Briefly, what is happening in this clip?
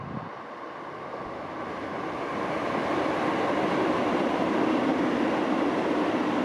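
Electric commuter train passing by.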